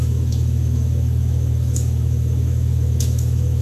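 Steady low background hum with a few faint, light clicks of tarot cards being handled.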